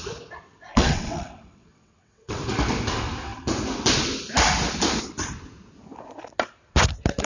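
Kicks and gloved punches landing on Muay Thai kick pads: a run of sharp, loud smacks, some in quick pairs and a tight cluster near the end, each with an echo off the hall.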